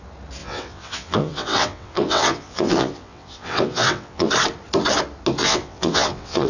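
Hand plane taking short, quick strokes across the wood of an assembled dovetail joint, shaving it down. The strokes come at about two to three a second, starting about one and a half seconds in.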